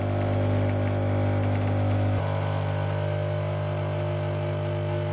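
Nescafé Dolce Gusto capsule coffee machine's pump humming steadily as it dispenses a drink, first frothy milk and then coffee into the glass. The hum drops slightly in level about two and a half seconds in.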